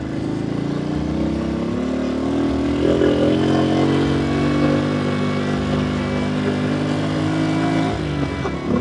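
Motorbike engine running under way, its pitch climbing slowly for about eight seconds, then dropping.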